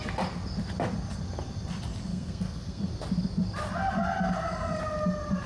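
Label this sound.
rooster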